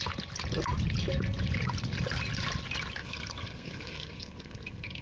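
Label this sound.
pouring water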